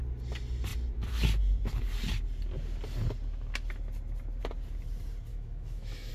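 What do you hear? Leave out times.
Jeep Wrangler's engine idling with a steady low hum, heard inside the cabin.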